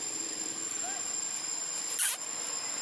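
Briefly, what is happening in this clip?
Outdoor ambience of insects droning steadily at a high pitch.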